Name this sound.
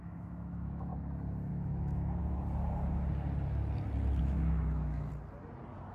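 vehicle engine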